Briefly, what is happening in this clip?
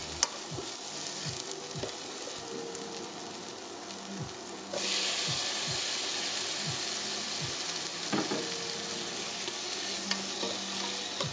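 Minced shallots and garlic, later with diced tomato, frying in butter in a pot, sizzling steadily while a slotted spatula stirs and scrapes, with frequent sharp clicks of the spatula against the pot.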